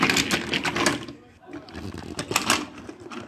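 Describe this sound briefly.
Plastic toy trains being crashed together and clattering on a wooden table.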